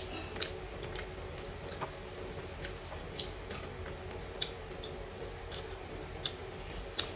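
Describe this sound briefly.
Close-up eating sounds: a metal spoon clicking and scraping against a plastic takeout box of rice, and chewing, heard as sharp irregular clicks over a steady low hum.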